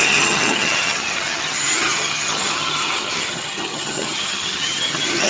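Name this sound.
RC car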